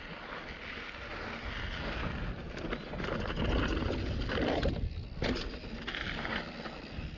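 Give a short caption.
Canyon Torque mountain bike rolling fast over a gravel path and grass.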